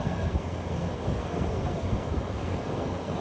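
Suzuki Raider 150 carburetted single-cylinder four-stroke motorcycle engine running steadily at road speed, with rushing wind noise on the microphone.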